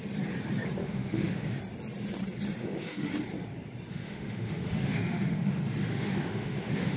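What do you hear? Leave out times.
Container freight train rolling past close by: loaded container flat wagons rumbling, their wheels clattering over the rails.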